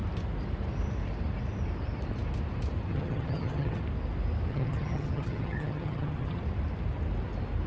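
Steady low rumble of outdoor harbour ambience, with a few faint high bird chirps in the first half.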